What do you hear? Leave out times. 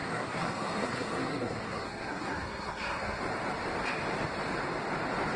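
New York City Subway train of R62-family stainless-steel cars running into an underground station: a steady loud rumble and clatter of steel wheels on the rails as it slows.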